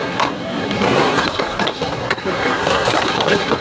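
Skateboard wheels rolling on smooth concrete, with several sharp clacks of the board in the first half, about half a second to a second apart.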